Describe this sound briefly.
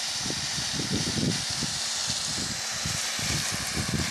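Water jetting from a submersible pump's discharge pipe: a steady hiss of the spray, with irregular low rumbles of wind buffeting the microphone.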